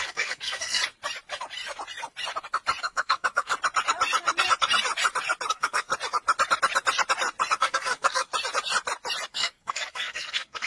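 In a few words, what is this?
partridge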